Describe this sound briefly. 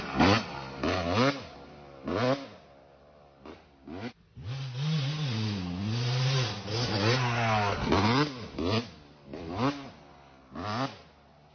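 Yamaha YZ250 single-cylinder two-stroke dirt bike engine being ridden hard, its pitch climbing and dropping again and again through throttle and gear changes. It is loudest as it pulls away, grows fainter as the bike rides off, and comes back louder in stretches as it goes around the track.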